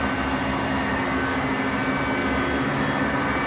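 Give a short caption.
Steady hum of a running motor or blower.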